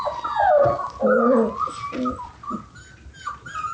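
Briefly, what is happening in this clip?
Five-week-old German Shorthaired Pointer puppy whining.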